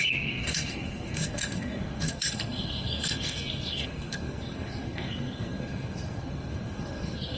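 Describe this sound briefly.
Birds chirping in several short bursts of quick repeated notes, over a low steady outdoor hiss, with scattered sharp clicks in between.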